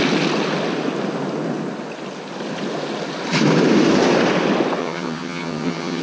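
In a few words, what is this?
waves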